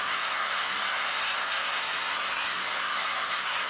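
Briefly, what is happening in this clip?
Battery-powered Plarail toy trains running on plastic track: a steady motor hum with a busy rattling clatter of the wheels over the track.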